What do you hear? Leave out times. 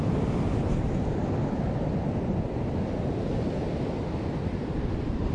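Sea surf breaking and washing over a rocky shore, a steady rush of water, with wind buffeting the microphone.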